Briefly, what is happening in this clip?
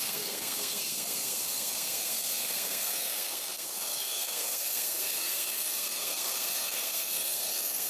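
Locomotive-hauled passenger train passing close by on a curve, its coaches rolling past with a steady, continuous noise of wheels on rails.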